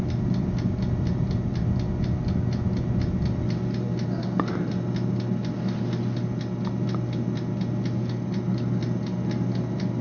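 Electric air fryer's mechanical dial timer ticking faintly and evenly, about four ticks a second, over a steady low hum.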